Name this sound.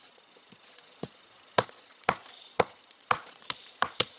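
stone pounding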